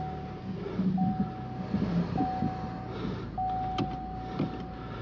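Chevrolet SUV's dashboard warning chime repeating as a steady series of long single-pitch beeps, about one every second, over the low hum of the freshly started engine idling. Two short clicks come near the end.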